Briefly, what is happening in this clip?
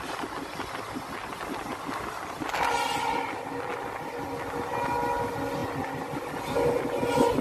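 Passenger train running over the rails with a steady rattle and rumble.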